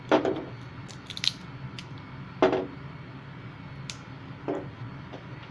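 Garlic cloves being snapped off the bulb by hand, their papery skins crackling: a few sharp cracks, the loudest about half a second and two and a half seconds in, over a steady low hum.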